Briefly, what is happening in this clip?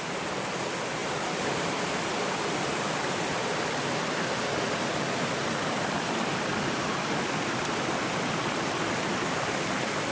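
Small waterfall pouring over rocks into a pool.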